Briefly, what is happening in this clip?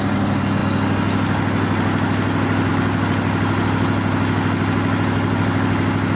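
1974 Ford F-350's 390 V8 idling steadily, warming up after a cold start.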